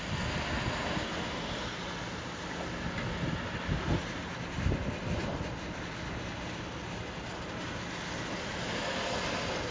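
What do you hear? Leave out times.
Freight train of flat wagons loaded with sleepers rolling slowly past: a steady rumble of wheels on rail, with a few short low thumps.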